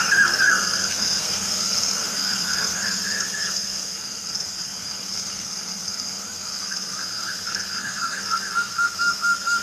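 Nature ambience: a steady high insect trill like crickets, with a bird calling in short repeated chirps that come in bursts at first and settle into an even string of about four notes a second near the end.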